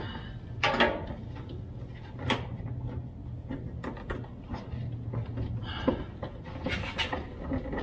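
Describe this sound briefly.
Scattered small clicks, taps and scrapes of gloved hands and a hand tool working the fuel filter's plastic fuel line fittings and their lock tabs under a van, with a few sharper knocks, over a steady low hum.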